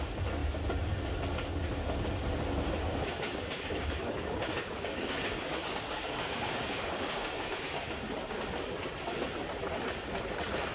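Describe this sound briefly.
Moving train with its wheels clattering steadily over the rail joints.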